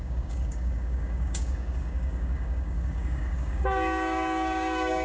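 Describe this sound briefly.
Diesel-electric helper locomotive backing slowly past at close range, its engine rumbling steadily.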